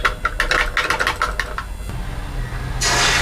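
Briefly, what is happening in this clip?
A spoon clinking in quick succession against a small steel bowl as the egg is beaten.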